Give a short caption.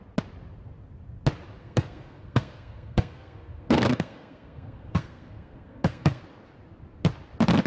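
Daytime fireworks display: an irregular series of sharp bangs from shells bursting overhead, a few heavier booms among them that echo.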